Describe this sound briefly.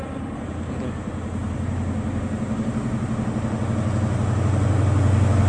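Class 43 HST power car's diesel engine pulling a departing InterCity 125 away and approaching, a steady low drone growing louder throughout.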